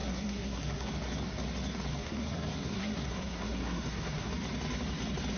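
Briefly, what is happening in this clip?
1970 Chevrolet Chevelle SS pro street's V8 engine idling steadily through its exhaust.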